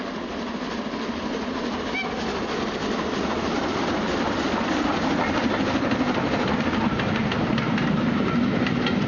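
Model railway steam locomotive and coaches running along the layout track: a steady running rumble with rapid clicks of wheels over rail joints, growing louder as the train passes and easing off near the end.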